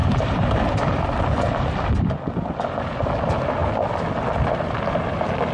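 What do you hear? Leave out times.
An engine running steadily, heard as a continuous rumbling noise, with wind buffeting the microphone.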